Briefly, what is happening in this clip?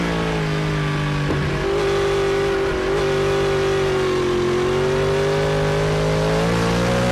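Yamaha R1M's crossplane inline-four through an Akrapovic exhaust, ridden hard on a race track. The engine note drops on the brakes and downshifts, holds steady mid-corner.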